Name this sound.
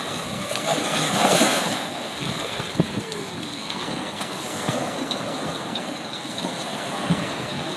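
sea waves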